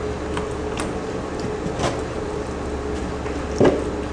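A few light clicks of a metal utensil against a disposable aluminium foil pan as barbecue sauce is spread over ribs, with one sharper clack near the end. A steady low hum runs underneath.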